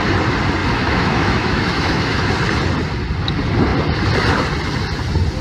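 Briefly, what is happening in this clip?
Steady rush of surf breaking on a beach, with wind noise on the microphone.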